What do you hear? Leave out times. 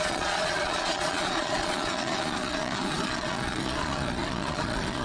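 Hand ice auger with newly replaced blades being cranked through lake ice, a steady grinding scrape as the blades cut.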